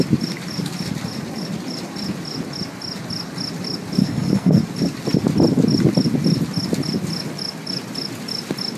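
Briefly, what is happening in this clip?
Thunder rumbling in low peals.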